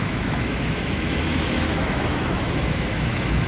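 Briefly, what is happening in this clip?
A car driving past close by on the street.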